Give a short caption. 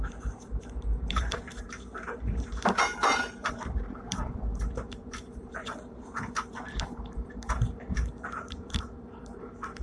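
Hong Kong tram No. 120, a retro fifth-generation double-decker, running along the track, heard from inside.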